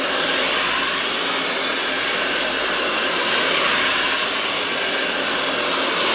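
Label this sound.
hair dryer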